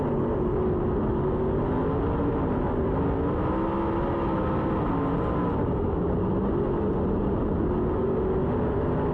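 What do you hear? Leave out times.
Onboard sound of a 410 sprint car's V8 engine racing on a dirt track, its pitch rising and falling continuously with the throttle, broken by several abrupt cuts.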